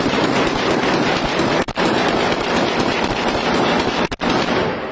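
Heavy gunfire from many assault rifles at once: a dense, unbroken crackle of overlapping automatic bursts with two split-second gaps, easing off near the end.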